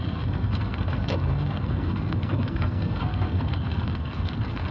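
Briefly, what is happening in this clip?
Rain pattering on a car's windshield and roof, heard from inside the cabin as many small sharp ticks, over the steady low hum of the car running in slow traffic.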